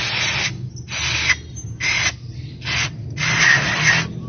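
Aerosol can of contact cleaner spraying onto a mass airflow sensor in five short bursts, the last about a second long.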